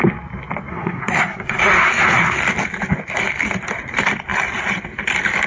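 Gift-wrapping paper being torn and crinkled as a present is unwrapped: a light knock near the start, then a dense run of crackling and rustling from about a second in.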